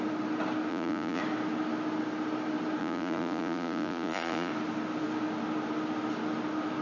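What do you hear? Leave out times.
A 28-inch American Pacemaker engine lathe running.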